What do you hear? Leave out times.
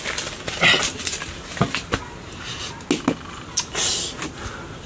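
Scattered sharp clicks and knocks with brief rustles: a barefoot person shuffling over dry leaf litter and handling jackfruit.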